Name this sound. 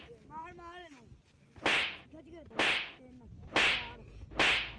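smack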